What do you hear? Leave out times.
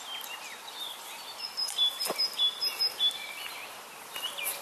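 Small woodland birds chirping and singing throughout, with a few sharp clicks from hands bending and snapping a young wild hop shoot.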